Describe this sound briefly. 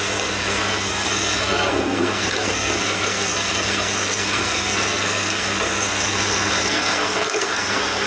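Hafco AL250G metal lathe running under load as a large Silver & Deming drill bit cuts into a spinning solid steel bar: a steady motor hum with the grinding noise of the bit and chips.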